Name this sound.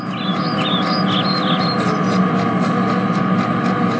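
birds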